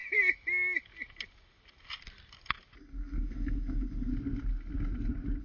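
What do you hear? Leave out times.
Mountain bike riding through a shallow river.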